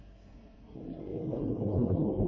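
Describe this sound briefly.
Rolling thunder.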